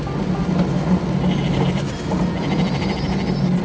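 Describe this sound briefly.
Sheep bleating several times over a steady low machine hum.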